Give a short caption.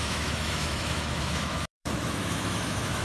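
Self-propelled corn harvester's engine and picking machinery running steadily under load.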